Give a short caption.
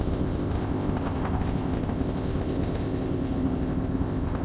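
Racing go-kart's small engine running steadily under load on track, heard from onboard, its pitch wavering slightly up and down.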